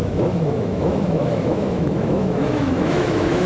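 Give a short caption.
Superbike engines, the loudest the rider's own Suzuki Hayabusa inline-four, revving up and down again and again at low road speed.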